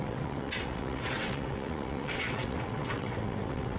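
Steady low room hum with small handling noises: a sharp click under a second in, then brief rustling and a few light ticks.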